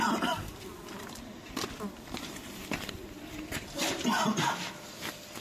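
A person coughing: two short bursts, about four seconds apart.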